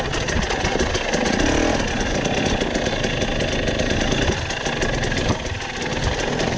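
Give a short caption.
Husqvarna TE250i single-cylinder two-stroke dirt bike engine revving up and down in short throttle bursts while riding slowly over loose rocks.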